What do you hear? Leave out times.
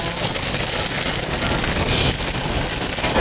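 Thin plastic bag crinkling as a hand squeezes and shakes broken tofu pieces out of it into a plastic bowl, with a steady crackle of small clicks throughout.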